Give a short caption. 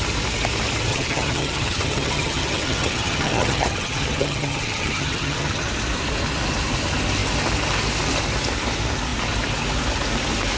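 Rainwater running over a street storm drain grate and draining through it in heavy rain, a steady rushing noise.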